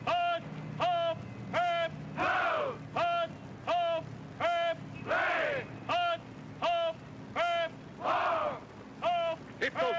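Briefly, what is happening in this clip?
A group of men counting push-up cadence in unison.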